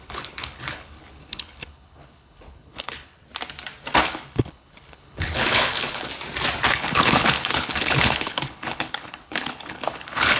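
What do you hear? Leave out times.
Plastic food packaging crinkling and rustling as grocery packs are handled and set down on a glass cooktop.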